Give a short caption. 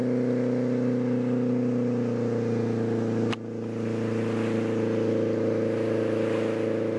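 Speedboat engine running at a steady high speed while towing a water skier.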